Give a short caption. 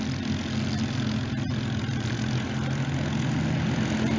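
Spitfire V12 piston engines running at taxi, propellers turning.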